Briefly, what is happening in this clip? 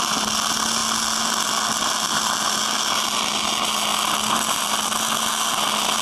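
Wire-feed welding arc sizzling steadily while the differential gears of a lawn-mower transaxle are welded to lock them.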